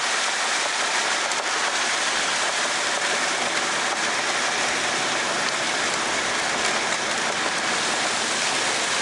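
Steady loud rushing noise of wind and road noise heard from inside a moving vehicle.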